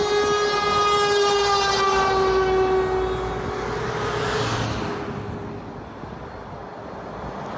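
A coach's air horn blowing one long held note that sags slightly in pitch, fading out about three and a half seconds in. A vehicle then rushes past, and the horn sounds again near the end.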